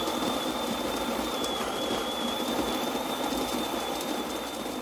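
Espresso machine's built-in burr grinder running steadily, grinding coffee beans into a hand-held portafilter, with a thin high whine over the grinding noise.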